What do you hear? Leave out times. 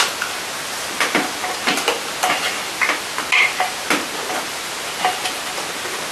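Scattered light clicks and knocks of an Interskol angle grinder being handled, its housing and gear head turned and shifted in the hands. The clicks come at uneven intervals.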